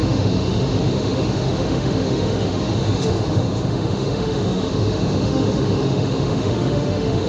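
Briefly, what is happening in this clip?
Steady road and engine noise of a car driving slowly, heard from inside the cabin: an even low rumble with no clear changes.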